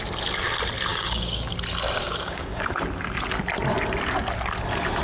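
Water pouring in a steady trickle from a glass jug into a cast-iron kazan of raw meat and onions, with two light clicks about three seconds in.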